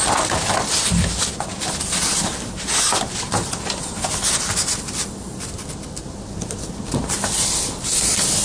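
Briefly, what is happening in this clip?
A sheet of A4 paper being handled and folded by hand on a tabletop: irregular rustles, slides and crease strokes.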